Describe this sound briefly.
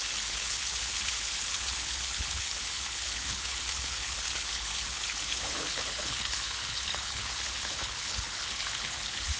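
Sliced raw beef sizzling in hot oil with garlic in a metal wok. The sizzle is loudest just after the meat goes in and eases off gradually, with a few clicks from a metal spatula stirring against the wok.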